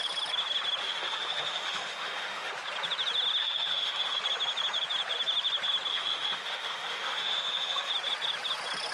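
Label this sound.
cricket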